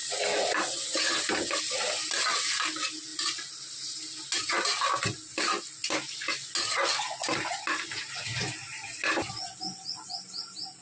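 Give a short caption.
Onion, tomato and spice masala frying in oil in an aluminium pressure cooker, with a steady sizzle.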